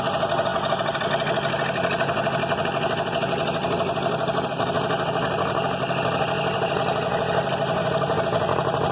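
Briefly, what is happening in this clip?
Scroll saw running steadily, its blade cutting through a thick wooden bowl blank with the table tilted for an angled ring cut.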